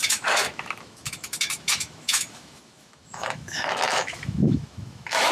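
Irregular rattling, clicking and scraping as a refrigerant line set in flexible conduit is handled and fed up an exterior wall from a ladder, in short bursts with a brief lull about two and a half seconds in and the loudest scrape near the end.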